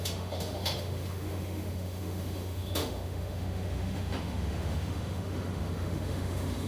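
Steady low hum with a few short, light clicks and taps scattered through it.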